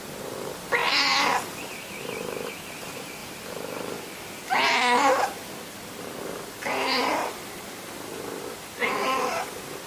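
A domestic cat meowing four times, each call lasting under a second, with the second call the loudest.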